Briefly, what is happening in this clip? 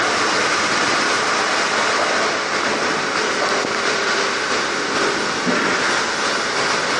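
Vibratory bowl feeder with a machined stainless-steel bowl and a linear vibrator running steadily. Tiny 2 mm by 6 mm pins make a continuous dense rattle as they are shaken along the bowl's spiral track and the feed chute, over a faint steady hum.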